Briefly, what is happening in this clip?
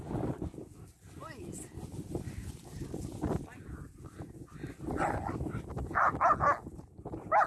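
German Shepherd dogs at play.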